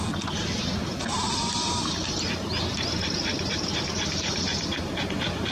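White-cheeked starlings calling from a flock on overhead wires: scattered short, sharp chirps and harsh notes, the sharpest about a second in. A steady high buzzing runs behind them.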